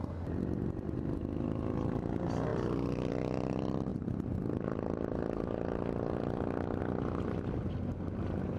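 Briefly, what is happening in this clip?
Yamaha FJR1300 sport-touring motorcycle's inline-four engine running under way with wind rush, heard from the rider's seat.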